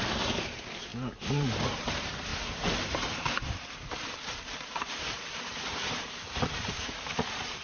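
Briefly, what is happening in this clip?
Plastic garbage bags rustling and crinkling continuously as gloved hands dig through a dumpster's trash, with small crackles and knocks throughout.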